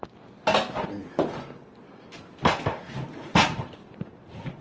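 A series of about six uneven knocks and clatters from wooden kitchen cabinet doors being moved and bumped.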